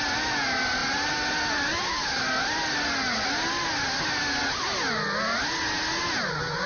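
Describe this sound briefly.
GEPRC Cinelog 35 cinewhoop FPV drone's brushless motors and ducted propellers whining, the pitch rising and falling with the throttle.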